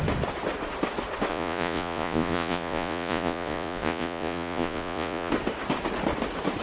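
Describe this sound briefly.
Footsteps of several people walking along a garden path, a run of irregular taps and scuffs.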